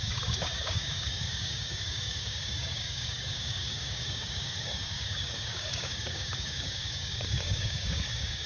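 Soft water sounds from a monkey swimming through still water, over a steady high hiss and a low wind rumble on the microphone.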